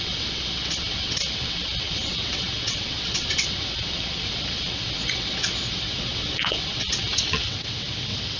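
Scattered light clicks of a computer mouse and keyboard, with a louder, sharper click about six and a half seconds in, over a steady hiss.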